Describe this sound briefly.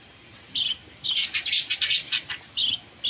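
Small birds chirping over and over, short high calls in quick succession, while a claw hammer drives nails into plywood: single knocks and several quick runs of strikes.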